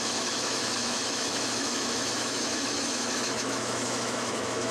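12-inch Colchester lathe running steadily with its three-jaw chuck spinning, as the tool takes a facing cut across the end of a casting.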